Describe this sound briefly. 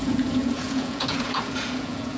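Kitchen noise: a steady hiss over a low hum, with several short, sharp clatters.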